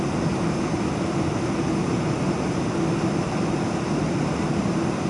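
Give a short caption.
Steady cabin noise of a Boeing 747-400 climbing after takeoff: its Pratt & Whitney PW4056 turbofans and the rush of air, heard from a window seat inside the cabin as an even low roar with no change in level.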